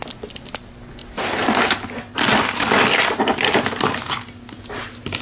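A hand rummaging through a desk drawer of pens, markers and papers. A run of quick clicks comes first, then several bouts of rustling and scraping as plastic pens rattle and paper shifts.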